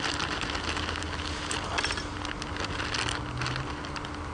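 Plastic food bag crinkling and rustling in gloved hands in irregular bursts as food is shaken out of it into a pot.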